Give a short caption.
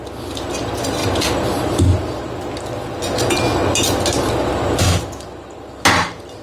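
Chinese cleaver chopping a sea bass head in half on a wooden chopping block.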